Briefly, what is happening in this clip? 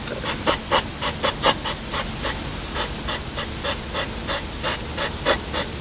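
Hedgehog huffing.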